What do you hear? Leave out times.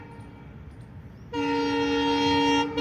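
Multi-tone air horn of an approaching WDM-3A diesel locomotive.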